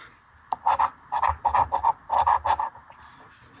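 A coin scratching the coating off a paper scratch-off lottery ticket: a run of short, quick scrapes, starting just under a second in.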